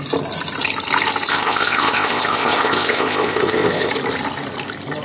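Hot gravy and oxtail pieces poured from a cooking pot into the perforated strainer top of a fat separator, the liquid splashing and draining through the holes with many small drips and splats, easing off toward the end.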